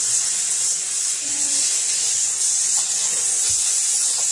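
Kärcher SC4 steam cleaner's hand nozzle with a small round detail brush, jetting steam with a steady hiss while the brush scrubs along a cabinet kickboard.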